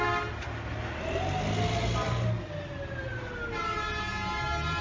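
Fire truck passing close: a short blast of its horn, then a siren sliding slowly down in pitch, then a second, longer horn blast near the end, over the low rumble of its engine.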